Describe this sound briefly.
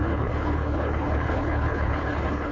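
Small step-through motorcycle engine running under way.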